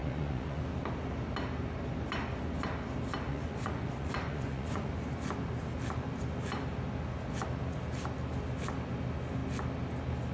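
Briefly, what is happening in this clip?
Kitchen knife dicing an onion on a plastic cutting board.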